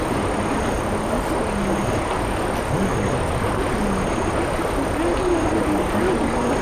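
Steady rushing of a small stream, with a constant high whine and a short high insect chirp repeating about once a second, and faint voices underneath.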